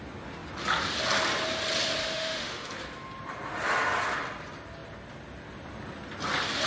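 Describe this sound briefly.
Automatic liner washing machine running its wash cycle.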